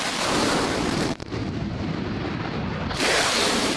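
Loud rushing jet-engine noise from a formation of fighter jets flying low past. The noise drops out for a moment about one and a half seconds in, and comes back brighter and hissier at about three seconds.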